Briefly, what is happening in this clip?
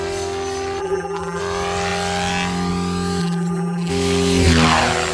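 Electric Align T-Rex 550 RC helicopter, running a 112-tooth main gear and 12-tooth pinion, in flight. Its motor, gear and rotor whine is steady.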